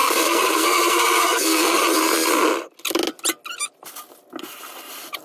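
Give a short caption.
Electric hand mixer running steadily, its beaters whipping cake batter in a bowl.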